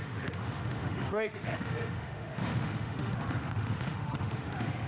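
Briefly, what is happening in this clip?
Basketballs bouncing on a gym's hardwood floor, with indistinct voices in the background.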